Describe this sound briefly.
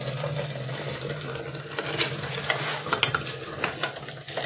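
Cooked mustard seeds and their liquid sliding out of a steel pot into a glass blender jug, with scattered clinks and scrapes of metal against metal and glass.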